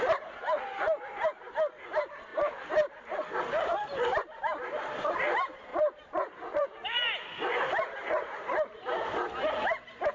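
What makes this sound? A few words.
dog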